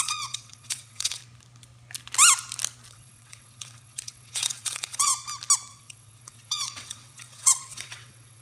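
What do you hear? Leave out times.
Wire fox terrier chewing a plush duck squeaky toy, the squeaker giving short squeaks that rise and fall in pitch.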